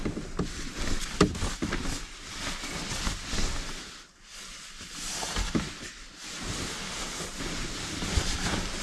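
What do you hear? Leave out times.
Sheets and a sleeping bag rustling and swishing as they are shaken out and spread over a bed, with scattered soft knocks of someone shifting on the mattress.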